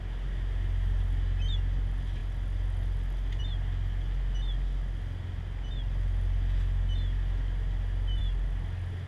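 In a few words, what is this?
gull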